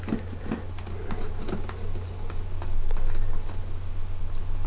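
Light, irregular clicks and taps of a small precision screwdriver turning a tiny screw into a watch's stainless steel case back, over a steady low hum.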